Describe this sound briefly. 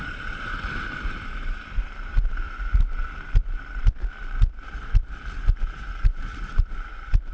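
Strong wind buffeting the microphone.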